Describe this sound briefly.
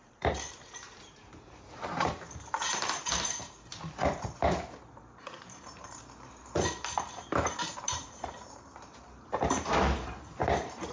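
A cat scrabbling inside a cardboard box, with irregular knocks and scratches of its paws on the cardboard.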